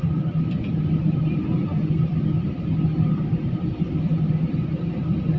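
Steady low hum of a jet airliner's engines and airflow heard inside the passenger cabin while the plane taxis on the ground.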